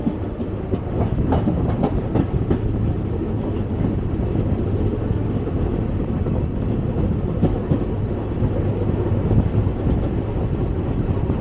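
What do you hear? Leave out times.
Indian Railways passenger train running along the track, heard from aboard the coach: a steady low rumble of wheels on rails.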